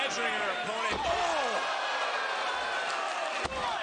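Heavy thuds on a wrestling ring's canvas, one about a second in and another near the end, over crowd noise and shouting voices.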